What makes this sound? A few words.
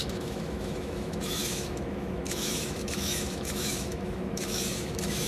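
robot motors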